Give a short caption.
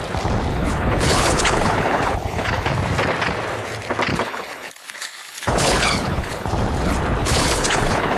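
Rapid gunfire in long, nearly continuous strings of shots, as from automatic rifles in a firefight.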